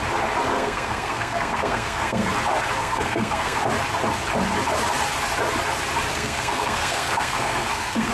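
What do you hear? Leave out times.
Prawns tipped into a frying pan of hot oil and masala, sizzling steadily as they are stirred, with the spoon knocking and scraping the pan now and then.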